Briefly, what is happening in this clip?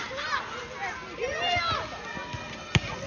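Players and onlookers calling and shouting to one another.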